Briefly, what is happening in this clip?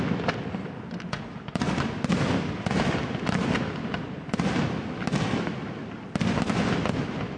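Aerial firework shells bursting one after another.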